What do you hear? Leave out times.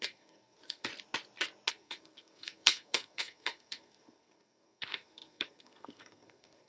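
A deck of oracle cards shuffled by hand.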